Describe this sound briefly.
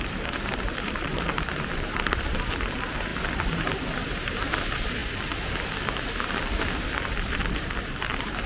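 Steady rain, with a dense run of small sharp drop ticks over a continuous hiss and a low rumble underneath.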